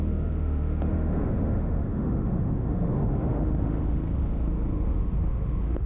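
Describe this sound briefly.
Off-road trail motorcycle engine running under the rider, its note rising and falling with the throttle over rough ground.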